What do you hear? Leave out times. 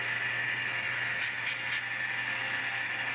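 Sound-equipped HO scale model of an EMD FT diesel locomotive, its Tsunami DCC sound decoder playing a diesel prime mover through the model's small speaker as the locomotive runs along the track.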